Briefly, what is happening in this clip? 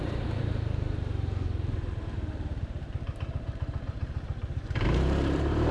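Honda PCX 125 scooter's single-cylinder four-stroke engine and belt drive heard from the saddle on the move, with wind and road noise.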